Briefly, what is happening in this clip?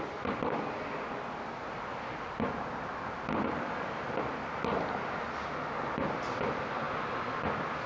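Aerial firework shells bursting.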